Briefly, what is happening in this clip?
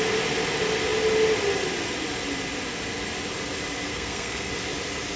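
Christ Aquatus Prime rollover car wash gantry running: a steady machine whine over an even hiss.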